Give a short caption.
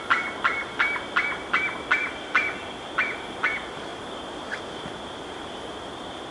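Cauca guan calling.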